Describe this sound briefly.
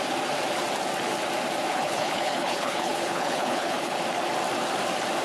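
Egg-battered crab deep-frying in a wok of hot oil: a steady, dense sizzle of bubbling oil.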